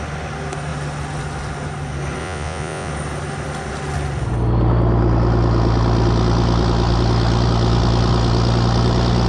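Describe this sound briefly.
Engine of a barn-scraping farm machine running steadily.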